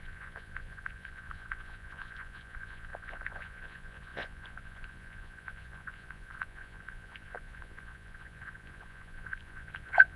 Kuldīga, river Venta underwater
Hydrophone in river Venta